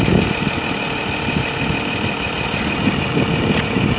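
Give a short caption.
Diesel engine of a Dongfeng garbage compactor truck idling steadily.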